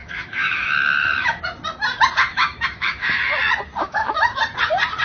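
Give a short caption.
A crowd of golden retriever puppies eating dry kibble from plastic bowls: quick crunching and clicking throughout, with high-pitched squeaks now and then.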